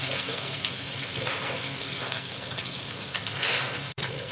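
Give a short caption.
Food sizzling in hot oil in a metal kadai.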